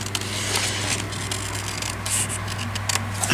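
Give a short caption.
Paper and craft materials being handled on a table.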